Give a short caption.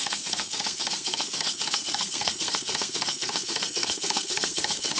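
Large vertical model steam engine running steadily, its exhaust chuffing in a fast, even hissing beat.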